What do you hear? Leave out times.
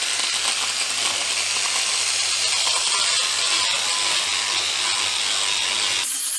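An electric angle grinder fitted with a hook-and-loop sanding disc, running and sanding along an axe's epoxy handle.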